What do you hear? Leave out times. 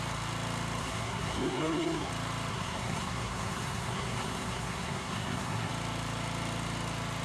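Small gas engine on a Harbor Freight towable trencher running steadily and powering its hydraulics while the digging arm is worked with the control levers.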